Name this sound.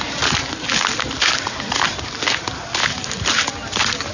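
footsteps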